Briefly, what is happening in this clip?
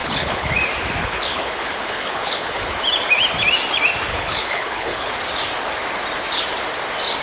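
Small birds chirping repeatedly in short clusters over a steady outdoor hiss, with occasional soft knocks from watermelons being scooped out and cut at the table.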